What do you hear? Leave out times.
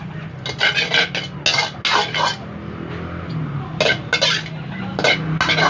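Metal ladle knocking and scraping against a metal wok as noodles are stirred and tossed, in quick runs of sharp clanks.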